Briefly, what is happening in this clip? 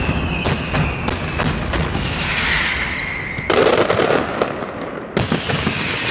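Fireworks display in full flow: dense, rapid crackling and bangs of aerial shells.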